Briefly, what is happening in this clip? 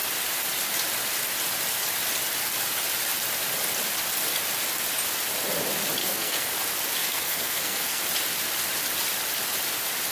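Heavy rain pouring steadily in a severe thunderstorm, with scattered sharp drop ticks.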